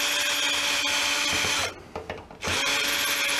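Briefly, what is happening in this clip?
Ryobi cordless drill/driver backing screws out of a CRT projection tube's metal mounting bracket.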